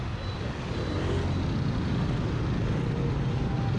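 Steady, loud road-vehicle rumble with no clear change.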